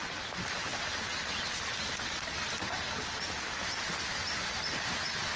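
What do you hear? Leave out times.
Steady outdoor hiss with faint scattered ticks.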